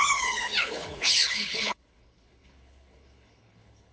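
A kitten mewing loudly: one long, high mew that slides down in pitch, then a harsher, noisier cry. It cuts off suddenly about two seconds in, leaving only faint background sound.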